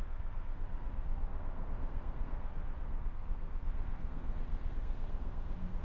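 A steady low rumble with a faint hiss above it, unchanging in level.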